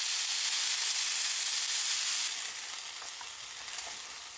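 Gnocchi and kabocha pumpkin sizzling in oil in a pan. The sizzle quietens about halfway through as a pumpkin cream sauce is poured in, and a wooden spoon stirring gives a few light knocks near the end.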